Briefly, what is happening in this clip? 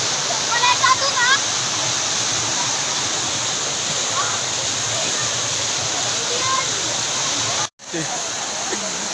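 Monsoon waterfall cascading over rock: a steady, unbroken rush of falling water.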